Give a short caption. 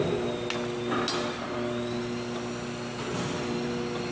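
Electric drive motor and gearbox of variable-speed power tank turning rolls running: a steady hum with a thin high whine, with a few sharp clicks.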